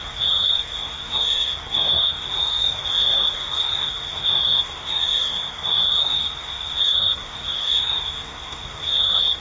cricket night ambience lebanon pine forest
A stereo mic recording of crickets
forest, night, cricket